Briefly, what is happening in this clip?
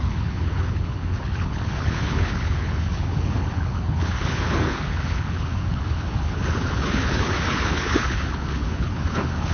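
Small lake waves lapping and washing onto shoreline rocks, swelling up several times, with a steady low rumble of wind on the microphone.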